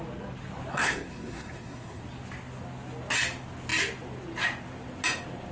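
Metal skimmer scraping against the steel cauldron while turning a large batch of plov rice. There are six short scrapes: one about a second in, then five in quick succession from about three seconds in.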